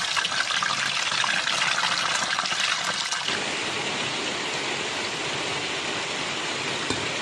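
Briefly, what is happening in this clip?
Chicken frying in a pan of hot oil, a crackling sizzle full of fine pops.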